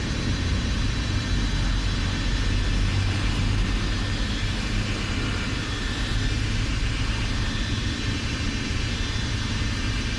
Taomi Ln., 埔里鎮種 Puli Township - In the parking lot
In the parking lot, Cicada sounds, Traffic Sound